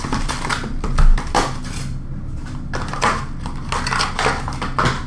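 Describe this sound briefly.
Cardboard trading-card box and its paper packaging being torn open and crumpled: a continuous run of rustles, tears and crinkles.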